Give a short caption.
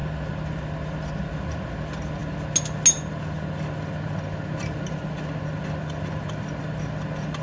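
Hand tools on engine-mount bolts: scattered metallic clicks and clinks.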